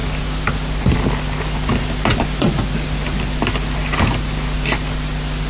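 Light, irregular clicks and taps, about ten over six seconds, from equipment and controls being handled on a radio service bench, over a faint steady hum.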